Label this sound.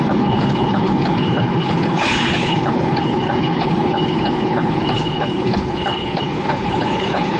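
reversing alarm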